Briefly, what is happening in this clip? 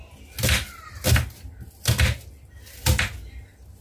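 Kitchen knife chopping an onion on a wooden cutting board.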